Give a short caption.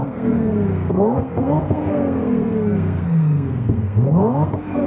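Audi A7's supercharged 3.0-litre V6 through an aftermarket mandrel-bent exhaust with quad oval tips, revved repeatedly while parked. Each throttle blip climbs sharply and falls back toward idle, more than a dozen times. Loud.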